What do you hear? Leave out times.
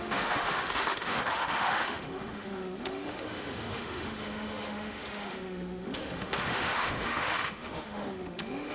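Chevy 3500HD pickup engine revving up and down as the truck works a V-plow back and forth through driveway snow, with two louder rushes of snow being pushed by the blade.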